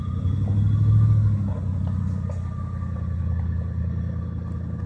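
Full-size Chevy truck's engine pulling under load as it crawls up and over rocks on a rough trail, swelling louder about a second in, then running steadily.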